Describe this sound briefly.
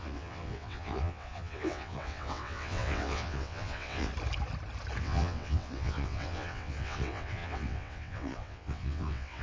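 Lake water lapping and splashing against shoreline rocks, with wind rumbling on the microphone.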